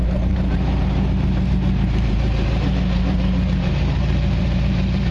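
Supercharged 2002 Corvette Z06's LS6 V8 idling steadily.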